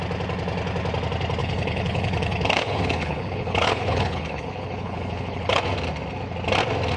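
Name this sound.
motorcycle engine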